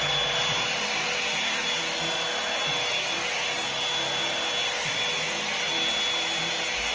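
Hot air brush (a round-brush hair dryer) running steadily on high, a loud rush of air with a thin high motor whine, blowing at the hairline to set the wig glue.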